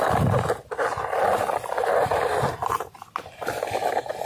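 Small plastic toy truck loaded with soil being pushed over sandy dirt: its wheels and body crunch and scrape on the grit in short, uneven stretches with brief pauses and a few sharp ticks.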